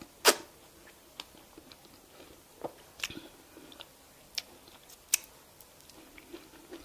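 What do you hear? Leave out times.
Close-miked eating of semolina fufu with slimy okra soup: wet mouth clicks and smacks while chewing, scattered through.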